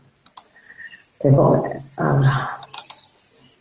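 Two short, muffled snatches of speech with a few faint computer clicks between them as a screen share is started.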